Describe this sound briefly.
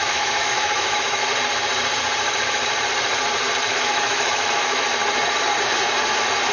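A diamond parting tool cutting into wood spinning on a mini lathe: a steady scraping noise as it plunges straight in to cut a tenon in half-blade steps.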